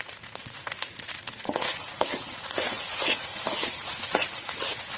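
Rice sizzling and crackling as it fries in a hot steel wok, with the short scrapes and taps of a spatula stirring it. The sound cuts off suddenly near the end.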